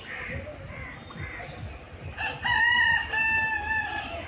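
A rooster crowing once: one long call starting about two and a half seconds in and lasting nearly two seconds, with fainter short calls before it.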